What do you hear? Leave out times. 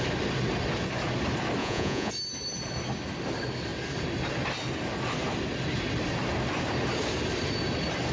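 Freight train of oil tank cars rolling past close by: a steady rumble of steel wheels on rail with a rhythmic clickety-clack over the rail joints, and a thin wheel squeal now and then.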